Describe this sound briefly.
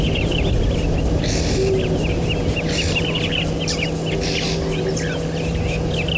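Wild birds chirping and calling in quick repeated notes.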